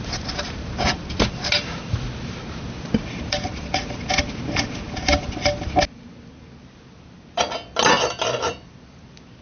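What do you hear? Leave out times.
Small hard parts being handled by hand: scattered clicks, taps and short scrapes.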